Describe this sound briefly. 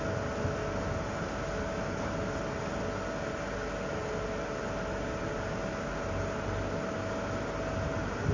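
HarbourCat ferry's diesel engines running, a steady drone with several whining tones.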